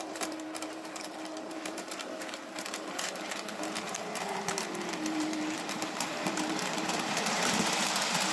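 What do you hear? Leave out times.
N scale model train running along the track.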